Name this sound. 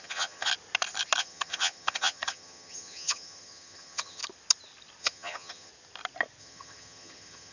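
bird, knife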